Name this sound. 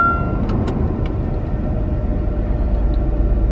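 car chime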